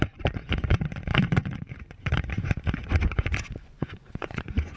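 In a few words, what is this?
handling noise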